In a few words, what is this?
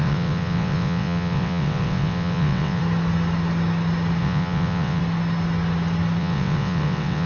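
cooktop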